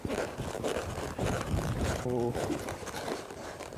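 A horse's hoofbeats on soft arena dirt, irregular and muffled, as it lopes and turns around a barrel. A short voice sound comes a little past halfway.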